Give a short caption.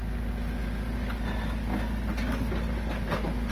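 Komatsu PC45 mini excavator's diesel engine running steadily as it digs.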